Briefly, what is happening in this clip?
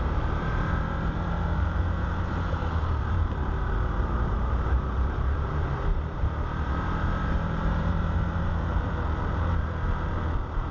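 Motorcycle engine running while the bike is ridden along the road, its pitch slowly rising and falling, over heavy wind rumble on the microphone.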